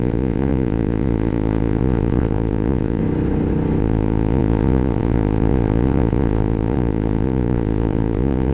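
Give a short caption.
Single-cylinder engine of a 2006 Arctic Cat 500 ATV running under way at a steady pace, its pitch holding nearly constant.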